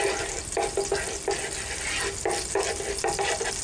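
Butter and oil sizzling in a skillet, with a steady hiss as the water in the melting butter boils off. A wooden spoon stirs through it, knocking against the pan about eight times at an uneven pace.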